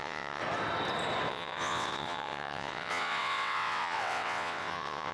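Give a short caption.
Indoor volleyball rally in a large, echoing gym: sharp knocks of the ball being played over a steady bed of crowd chatter, with players' short shouted calls.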